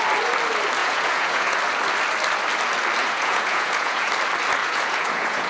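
Audience applauding, a steady wash of many hands clapping that keeps an even level.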